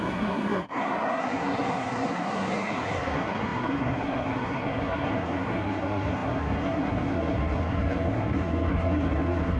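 San Diego Trolley light-rail vehicle, a Siemens S70, running on the tracks: a steady hum with a low rumble that strengthens from about two and a half seconds in. The sound cuts in abruptly about half a second in.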